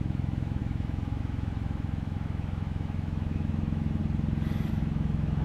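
A steady low mechanical hum, like an engine running, with a brief faint high-pitched sound about four and a half seconds in.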